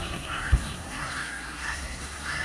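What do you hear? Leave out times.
Birds calling throughout, crows cawing among them, in repeated short calls. A few sharp knocks stand out.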